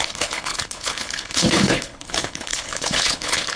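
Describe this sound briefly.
Plastic wrapper of a gummy-candy pack crinkling in the hands as it is torn open.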